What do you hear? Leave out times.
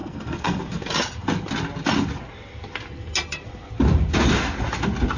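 Scrap being handled and pulled out of the back of a van: irregular clanks, knocks and rattles of metal and plastic.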